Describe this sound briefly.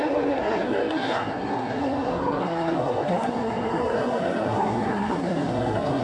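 A field of dwarf race cars running at racing speed on a dirt oval. Several small motorcycle-derived engines overlap, their pitches rising and falling as they accelerate and lift.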